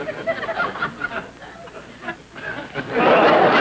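Studio audience laughing: scattered chuckles at first, then a sudden loud burst of laughter about three seconds in that keeps going.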